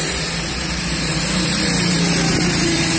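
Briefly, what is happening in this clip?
A motor vehicle engine running, its pitch drifting slowly down and back up, under a steady high hiss.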